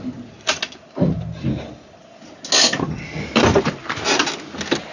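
A camper van's engine stops at the very start, followed by a series of clicks, knocks and rustling handling sounds in the cab, the loudest about three seconds and three and a half seconds in.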